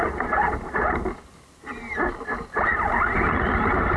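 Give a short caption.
Electric RC car's motor and drivetrain running hard through snow, with rattles and clicks.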